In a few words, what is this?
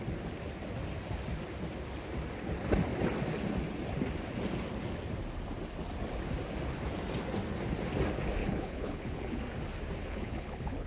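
ocean waves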